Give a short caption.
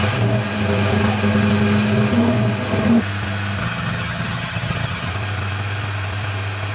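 A homemade metal lathe running under power, its electric motor and spindle giving a steady hum.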